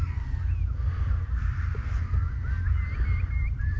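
Birds calling: several short, wavering calls, most of them bunched together about three seconds in. A steady low rumble runs underneath.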